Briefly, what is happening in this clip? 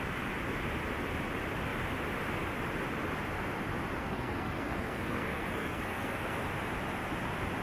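Fast mountain river rushing over boulders in white-water rapids.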